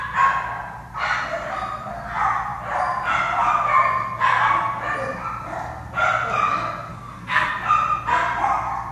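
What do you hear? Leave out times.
English bulldog snoring in deep sleep.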